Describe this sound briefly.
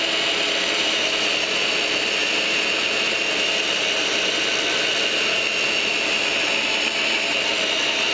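Table saw running steadily while a long radiator pine board is pushed along the fence over the blade, cutting a quarter-inch-deep dado groove.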